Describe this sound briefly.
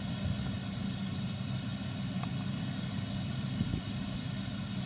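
New Holland combine harvester cutting grain, its engine and threshing machinery running with a steady drone that grows gradually louder as it comes closer.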